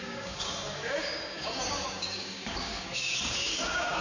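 A basketball bouncing on a hardwood gym floor during play, a few sharp thuds that echo in the hall, with players' voices around it.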